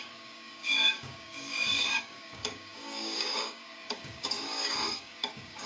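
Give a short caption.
Skew chisel cutting a spinning wooden spindle on a wood lathe.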